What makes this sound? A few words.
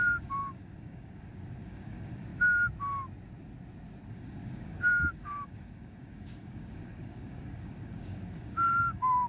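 whistling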